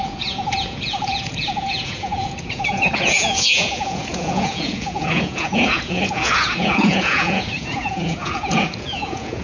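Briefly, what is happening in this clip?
Rhesus macaques eating cucumber pieces, with rustling and crackling as they handle the food.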